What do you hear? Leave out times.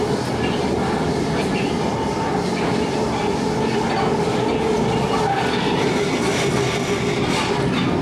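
SMRT C151 metro train running, heard from inside the carriage by the doors: a steady rolling rumble of wheels on rail.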